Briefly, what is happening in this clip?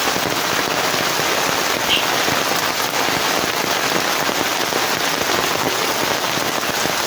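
Heavy rain pouring steadily onto a waterlogged road and foliage: a dense, even hiss.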